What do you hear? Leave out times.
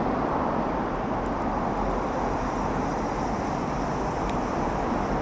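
Road traffic.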